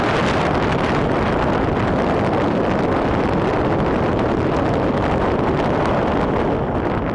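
Loud, steady wind rushing over the camera microphone at downhill mountain-bike speed, with the tyres rolling on a gravel road and frequent small knocks from bumps.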